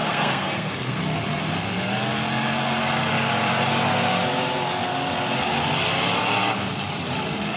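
Engines of several old full-size race cars running hard on a dirt figure-8 track, revving and easing off through the turns, several pitches overlapping and rising and falling. The noise swells near the end, then drops off a little.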